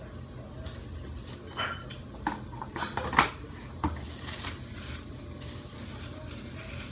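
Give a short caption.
A roll of plastic cling wrap and its cardboard box being handled as the wrap is pulled off and stretched.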